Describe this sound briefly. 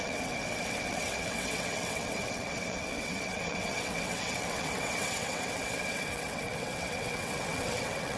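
Dassault Rafale's twin M88 turbofan engines at taxi power: a steady high-pitched whine.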